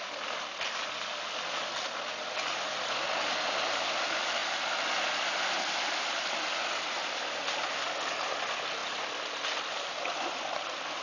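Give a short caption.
Off-road 4x4 SUVs' engines working under load as they drive through mud on a rutted track, one rising in pitch and getting louder as it comes close.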